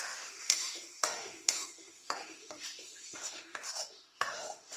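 Steel spoon scraping and knocking against a steel kadai, about two knocks a second, while stirring ground raw masala paste frying in oil, with a faint sizzle underneath.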